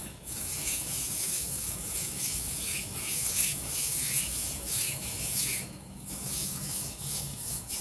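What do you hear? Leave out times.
Hands working through hair close to the microphone: an uneven scratchy rubbing.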